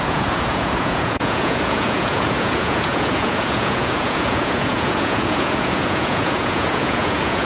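Mountain stream rushing and splashing over boulders: a steady, even rush of water that cuts off just before the end.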